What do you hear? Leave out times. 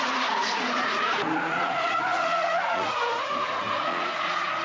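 Drift cars at full throttle: engines revving hard and sweeping up and down in pitch as the drivers work the throttle, over the continuous squeal and hiss of rear tyres skidding sideways through the slides.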